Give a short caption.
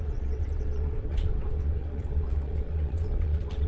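Low, steady rumble of a Sea Ray Sundancer's MerCruiser 7.4 L V8 inboard engine running at idle, with birds chirping faintly.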